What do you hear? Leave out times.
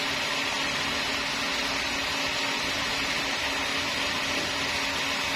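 Vertical band sawmill running steadily without load while a log is positioned on its carriage: a constant machine whine with a low steady hum and no change in pitch.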